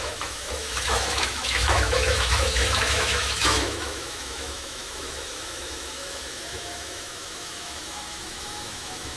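Hands swishing and splashing water in a foamy bubble bath, a run of irregular sloshes that stops sharply about three and a half seconds in, leaving only a faint steady hiss.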